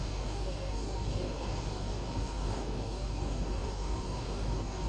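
Single-engine propeller airplane's engine and propeller droning steadily, heard from inside the cockpit.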